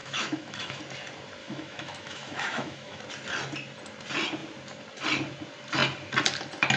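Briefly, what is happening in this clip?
A spoon scraping and stirring thick, sticky tamarind-jaggery paste around a kadai in irregular strokes, keeping the thickening candy pulp from catching on the bottom. A faint steady hum runs underneath.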